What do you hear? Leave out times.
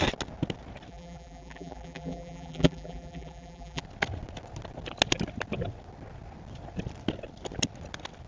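Irregular knocks and clatter from yard demolition work over a low rumble.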